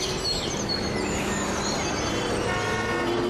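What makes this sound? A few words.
birds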